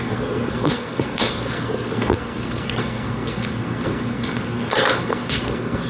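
Sharp clicks and knocks over a low steady hum. The two loudest come about a second and a half apart, and a quicker cluster of softer ones follows near the end.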